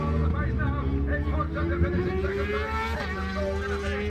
Unit 3 Within Snetterton Circuit, W Harling Rd, Norwich, United Kingdom - British Superbikes 2000 ... superbikes ...
British Superbikes ... 2000 ... race two ... Snetterton ... one point stereo mic to minidisk ... time approx ...